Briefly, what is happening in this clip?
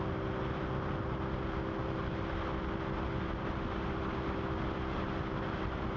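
Suzuki SV650 V-twin engine cruising at highway speed under heavy wind rush on the microphone.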